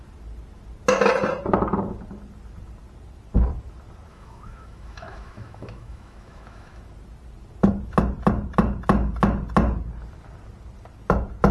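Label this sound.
mallet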